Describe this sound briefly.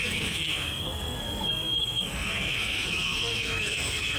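Electric motors of an RC model Liebherr 960 excavator whining in short bursts as the boom, arm and bucket are worked. Each whine rises to a steady high pitch, holds, and drops away.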